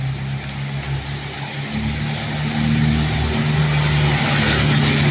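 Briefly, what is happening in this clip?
A motor vehicle passing by on a wet road.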